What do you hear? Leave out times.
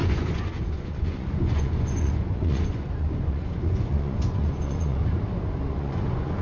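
City bus in motion, heard from inside: a steady low rumble of engine and road noise, with a few short rattles and clicks.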